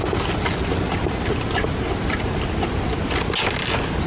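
A person chewing a big mouthful of a lamb and romaine salad bowl with the mouth closed: quiet, with faint scattered small clicks of the chewing. A short, louder noisy sound comes near the end.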